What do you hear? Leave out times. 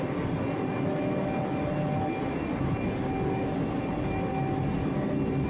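Woodworking machinery running steadily: a constant mechanical hum with several held tones over a dense rushing noise.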